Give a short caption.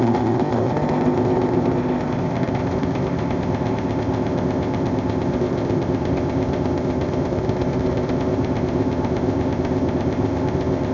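Maytag top-load washer in its drain-and-spin cycle, the basket spinning with an even, steady motor hum.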